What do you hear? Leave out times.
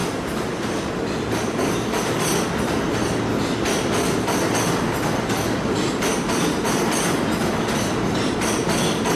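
R160 subway train running alongside the platform, with a continuous rumble and quick clicking of wheels over the rails.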